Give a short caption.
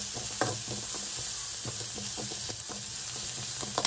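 Chopped onion and crushed garlic sizzling in hot oil in a metal kadai while a steel slotted spoon stirs them, scraping and clinking against the pan in quick, irregular strokes.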